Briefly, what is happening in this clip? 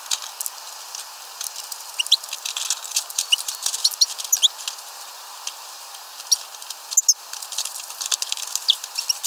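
European goldfinches and greenfinches feeding at a hanging mesh bag of peanuts.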